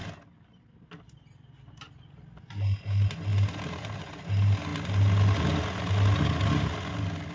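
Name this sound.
sewing machine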